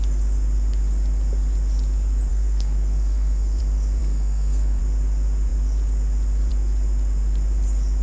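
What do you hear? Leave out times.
Steady low electrical hum with a constant high-pitched whine.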